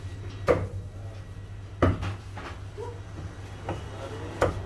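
Meat cleaver chopping a roast Peking duck on a thick round wooden chopping block: about six sharp, irregularly spaced chops. The loudest come about one and two seconds in, and a quick pair falls near the end.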